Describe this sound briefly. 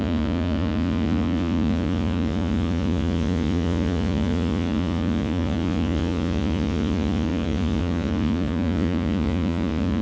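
Wheel Horse 310-8 garden tractor's single-cylinder Kohler engine running steadily while driving its front-mounted snowblower through heavy, wet snow.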